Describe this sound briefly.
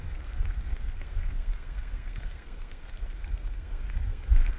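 Wind buffeting a skier's action-camera microphone during a run through powder, with the hiss of skis sliding through snow.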